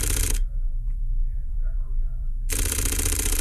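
Fujifilm X-H2 mechanical shutter firing a 15-frames-per-second burst: a run of rapid clicks that ends just under half a second in, then a second run starting about two and a half seconds in and lasting about a second and a half. The shutter is quiet for its class, a little louder than the X-H2S.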